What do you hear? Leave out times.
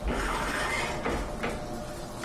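Wooden spoon stirring thick cauliflower mash in a stainless steel saucepan.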